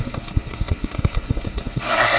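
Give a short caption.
Cordless drill driving wood screws to fix plastic mounting clasps to a wooden door frame.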